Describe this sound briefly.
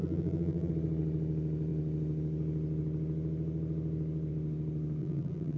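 Nissan 350Z's 3.5-litre V6 idling steadily through a newly fitted Tomei aftermarket exhaust, heard close at the tailpipe.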